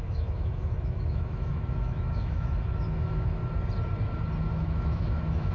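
Low, steady rumble of distant diesel locomotives approaching, with a hum that strengthens about four seconds in. Faint bird chirps sound above it.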